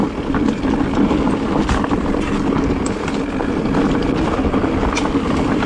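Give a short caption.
Mountain bike riding fast down a rough dirt singletrack: a steady rush of tyres on dirt and leaves, with frequent clicks and knocks as the bike rattles over bumps.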